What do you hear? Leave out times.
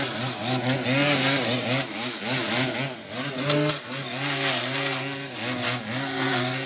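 Gas-powered string trimmer running at high revs while edging grass along a sidewalk.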